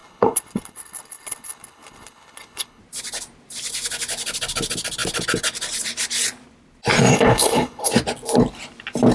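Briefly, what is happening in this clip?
Mallet blows on the cast-iron crankcase and base plate of a 1929 Maytag Multi-Motor engine, knocking the rusted parts apart.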